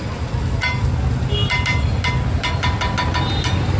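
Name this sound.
spatula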